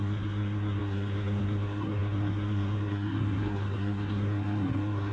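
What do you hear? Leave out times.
Ford TW-30's turbocharged six-cylinder diesel engine running steadily under load while pulling a New Holland 4860S large square baler, with the baler's machinery running.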